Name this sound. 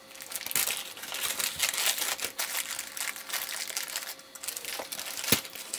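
plastic bag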